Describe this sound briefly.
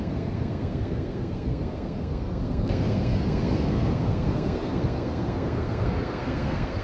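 Wind buffeting the microphone over the wash of surf running up the beach.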